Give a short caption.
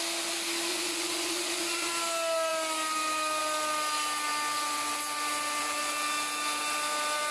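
Plunge router motor running steadily with a high whine while cutting a rebate along the edge of a pine board.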